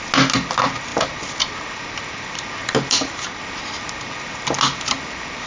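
Sharp plastic clicks and taps as DDR3 memory sticks are pressed down into the motherboard's slots and the retaining clips snap into place. There are several clicks in the first second and a half, a pair about three seconds in, and another pair near the end.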